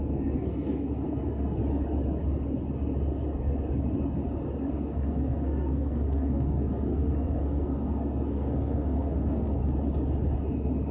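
Airbus A319 jet engines and airflow heard inside the cabin beside the wing-mounted engine during the climb after takeoff: a loud, steady, deep rumble.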